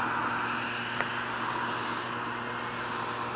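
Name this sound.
electrical hum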